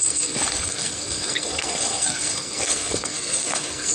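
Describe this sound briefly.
Footsteps and rustling through tall grass and undergrowth, with plastic bags swishing, over steady insects chirring.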